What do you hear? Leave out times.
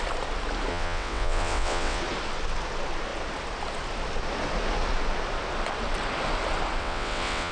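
Sea waves washing against a rocky shore.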